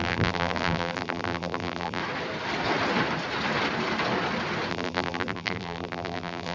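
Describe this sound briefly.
Steady rain falling on a brick-paved rooftop: an even hiss that stays level throughout.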